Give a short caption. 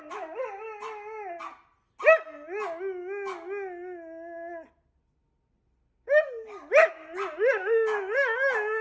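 Siberian husky "talking".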